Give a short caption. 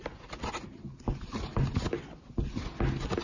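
Rustling of yarn and soft, irregular clicks of a metal crochet hook as single crochet stitches are worked by hand, close to the microphone.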